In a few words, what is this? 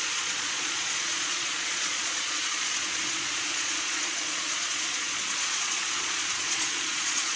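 model train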